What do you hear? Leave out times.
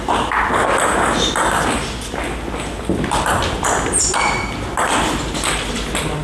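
Table tennis rally.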